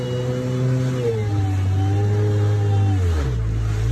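Kawasaki jet ski engine running at cruising speed with a steady droning whine. Its pitch steps down twice as the throttle eases, then drops sharply near the end and revs back up, over the hiss of water off the hull.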